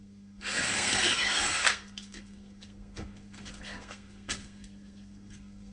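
Power drill running for about a second, boring a hole in the wooden window frame, with a whine that shifts in pitch. It stops with a click and is followed by a few light knocks.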